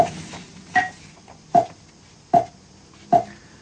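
A metronome clicking steadily at about 76 beats per minute, five short pitched clicks roughly 0.8 s apart.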